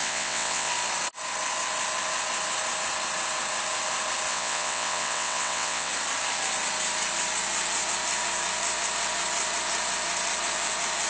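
Steady machine hum and hiss from the running laser-engraver setup, its fans and air equipment. The sound cuts out briefly about one and a half seconds in.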